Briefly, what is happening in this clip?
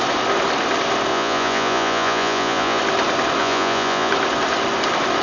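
Steady mechanical hum with several held tones over an even hiss, unchanging throughout. It is background noise on the soundtrack of silent footage, not sound from the filmed scene.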